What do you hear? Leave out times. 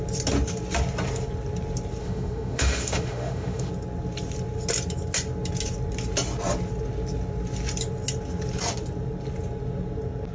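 Metal tongs and a wooden spatula tossing rice noodles and cabbage in a stainless steel pan, with irregular clinks and scrapes of the tongs against the pan. A steady low hum runs underneath.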